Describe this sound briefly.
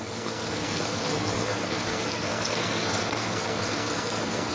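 Submerged arc welding tractor running along a steel plate seam.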